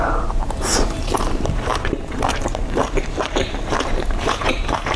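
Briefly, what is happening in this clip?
Mouth sounds of eating steamed dumplings dipped in chili-oil sauce: biting and chewing.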